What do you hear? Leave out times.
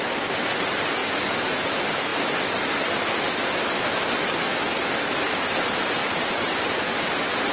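Heavy rain pouring steadily: a dense, even hiss with no separate drops or thunder standing out.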